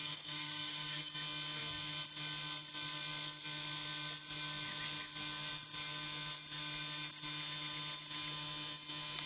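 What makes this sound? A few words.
electrical hum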